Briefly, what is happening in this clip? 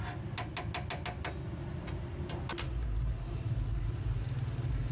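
Steady low rumble.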